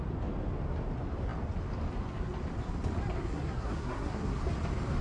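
Ambience of a large, busy airport terminal hall: a steady low rumble with a faint murmur of distant voices.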